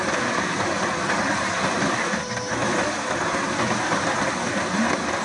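Centerline HS57 hydraulic manhole cutter grinding a circular cut into asphalt, over the running engine of the compact track loader that powers it. A steady, rough grinding noise that eases briefly a little before the middle.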